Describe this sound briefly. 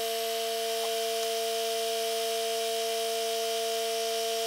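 A steady, even hum made of a few fixed tones, with abrupt jumps in level where the footage is cut.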